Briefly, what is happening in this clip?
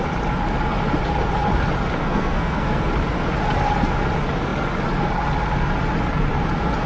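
Outboard motor of a rigid inflatable boat running steadily at low speed, a constant low rumble with a faint steady whine above it.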